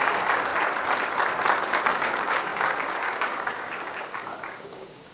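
Audience applauding, many hands clapping together, tapering off and ending about four and a half seconds in.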